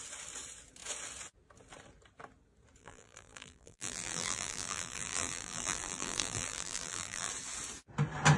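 Plastic-gloved hands rubbing spice and chili powder into meat shanks on a metal baking tray: a crinkling, rustling hiss in stretches with abrupt breaks, then a few sharp knocks near the end.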